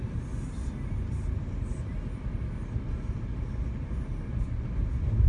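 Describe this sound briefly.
Low, steady rumble of a car's road and engine noise heard from inside the cabin.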